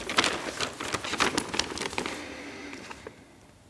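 A sheet of paper rustling and crinkling as a letter is handled, a quick run of small crackles for about three seconds that then dies away.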